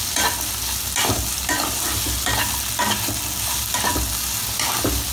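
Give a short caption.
Diced onion, capsicum and tomato sizzling in butter in a kadhai.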